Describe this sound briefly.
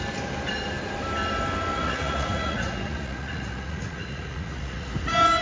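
Commuter train rumbling along the tracks, a steady low rumble.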